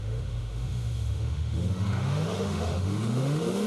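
Race car engine held at steady revs at the start line, then rising steadily in pitch from about halfway through as the car accelerates away on the ice.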